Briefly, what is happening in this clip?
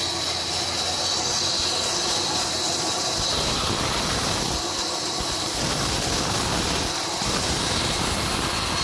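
Sawmill band saw running with a steady high whine.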